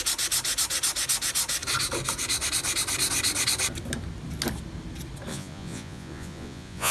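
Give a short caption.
Sandpaper rubbing back and forth over a bare wooden screwdriver handle in quick, even strokes.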